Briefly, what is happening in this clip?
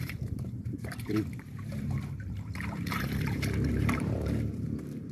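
Water sloshing and splashing, with many short splashes, as a hand scoop net is worked through fish crowded in a net in the water, over a steady low hum.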